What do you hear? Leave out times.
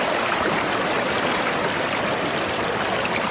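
A mountain stream rushes and splashes over rocks in a steady wash of water noise.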